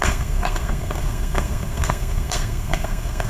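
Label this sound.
trading cards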